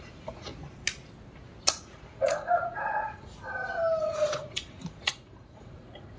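A rooster crowing once in the background, a call of about two seconds that ends on a long falling note, heard faintly along with a few sharp mouth and eating clicks.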